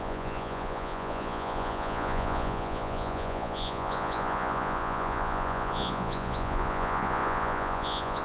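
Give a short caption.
Wind rustling through the hedge and trees in slow swells.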